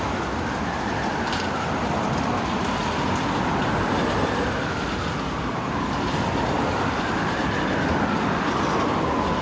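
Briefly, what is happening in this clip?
Steady road traffic noise.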